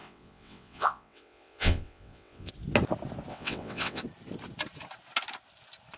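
Thick white paint plopping into a plastic paint tray with a short rising bloop, then a heavy thump. After that comes a run of light knocks and clatters from wooden boards being handled.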